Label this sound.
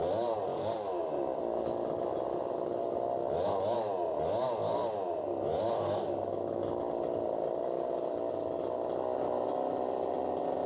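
chainsaw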